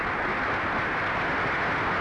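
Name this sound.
audience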